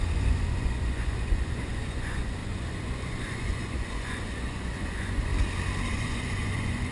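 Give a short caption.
Motorcycle engine running faintly and steadily at low revs as the bike rides tight circles at walking pace, with light wind noise on the microphone.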